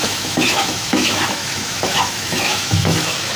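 A spatula stirs and scrapes diced potatoes and shallots in a nonstick frying pan over a steady frying sizzle. Irregular short scrapes and knocks against the pan punctuate it, the lowest knock coming a little over two and a half seconds in.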